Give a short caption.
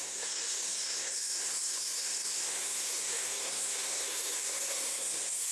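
Electric radio-controlled drift cars sliding on a smooth hall floor.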